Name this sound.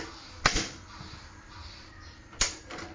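gas stove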